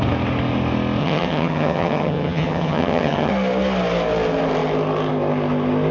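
Outlaw 10.5 drag race cars launching from the line and running at full throttle down the strip. The engine note climbs, then stumbles and dips about two seconds in as one car hits tire shake right out of the hole, before it pulls again.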